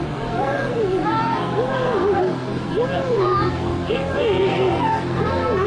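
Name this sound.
human voice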